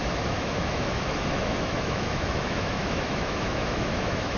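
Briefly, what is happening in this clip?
Steady rush of river water pouring through an open gate of a concrete weir.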